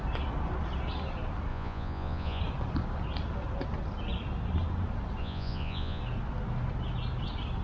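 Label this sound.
bird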